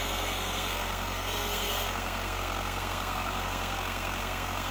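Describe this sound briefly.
Massey Ferguson MF50E backhoe's Perkins diesel engine running steadily.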